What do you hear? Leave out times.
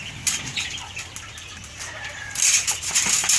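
Intermittent handling noises of hand tools and aluminium edging on plywood: scattered clicks and knocks.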